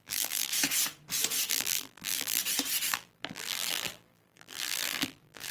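Hand sanding with a sheet of medium 320-grit sandpaper on a painted wooden fence piece, rubbing along the grain in strokes of about a second each with brief pauses between them. The sanding wears back the aged patina for a distressed finish.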